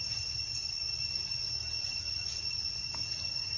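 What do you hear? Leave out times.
Steady, unbroken high-pitched insect chorus, with a low rumble beneath and a few faint clicks.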